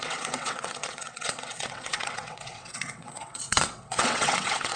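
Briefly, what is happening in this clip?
Plastic crinkling and rustling as it is handled.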